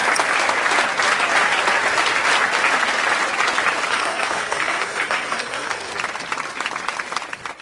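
Theatre audience applauding, dense clapping that slowly fades and cuts off abruptly about seven and a half seconds in.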